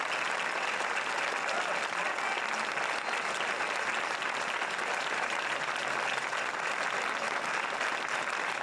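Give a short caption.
Large audience applauding steadily, joined by the choir clapping on stage.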